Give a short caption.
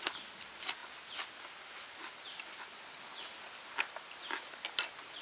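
A person eating stuffed snails by hand: many small wet chewing and smacking clicks and sharp taps of snail shells and spoon.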